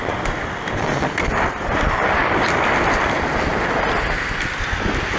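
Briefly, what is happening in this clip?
Wind rushing over the microphone at skating speed, over the rumble of inline-skate wheels rolling on asphalt, with a few sharp knocks.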